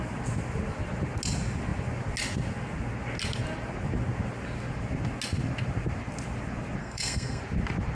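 A hand-operated fiber optic cleaver being worked: about five sharp mechanical clicks, a second or two apart, as its lid and clamps are snapped open and shut, over a low steady hum.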